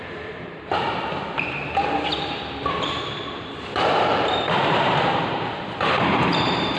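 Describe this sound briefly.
Badminton rally: rackets striking the shuttlecock, a string of sharp hits that echo long in a large hall.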